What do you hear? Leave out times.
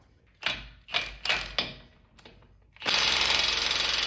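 Hammer tapping a screwdriver against the staked collar of a CV axle nut to bend its locking tab out of the axle's slot.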